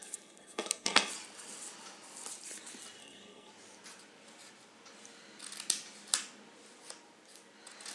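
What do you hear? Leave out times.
Paper scissors snipping slits into the edge of a paper sheet.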